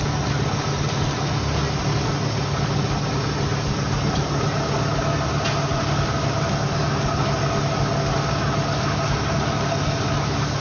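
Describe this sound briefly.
Steady low machine hum, like an engine running at idle.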